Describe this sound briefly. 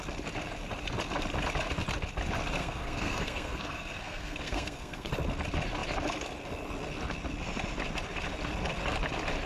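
Mountain bike descending a dirt forest singletrack: steady tyre and rushing noise with frequent rattles and knocks as the bike runs over roots and bumps.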